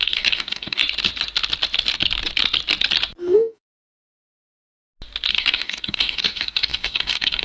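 Rapid typing on a computer keyboard in two bursts of about three seconds each, separated by a silent pause of nearly two seconds. Each burst is followed by a short rising tone.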